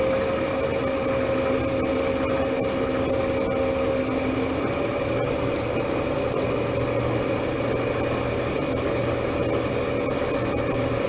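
Small metal lathe running with a steady motor hum and whine, spinning a pool cue shaft while 320-grit sandpaper is held against its leather tip. The whine shifts slightly about four and a half seconds in, and there is a single sharp click about six and a half seconds in.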